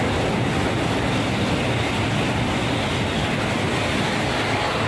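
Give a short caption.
Coupled Yamabiko–Tsubasa Shinkansen train passing through the station at high speed. It builds steadily as it approaches.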